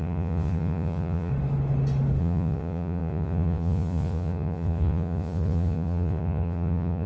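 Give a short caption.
Cabin sound of a Chuo Line commuter train standing at a station: a steady low hum from the train's onboard equipment.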